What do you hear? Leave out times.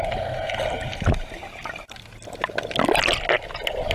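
Underwater sound as a submerged camera hears it.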